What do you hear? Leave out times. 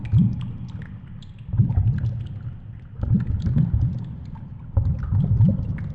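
Muffled underwater noise from a GoPro camera in its waterproof housing.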